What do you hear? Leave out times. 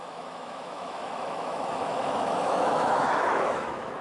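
A road vehicle approaching, growing steadily louder.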